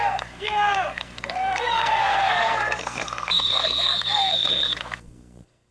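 Spectators shouting from the sideline of a soccer game, then one long referee's whistle blast of about a second and a half, starting about three and a half seconds in.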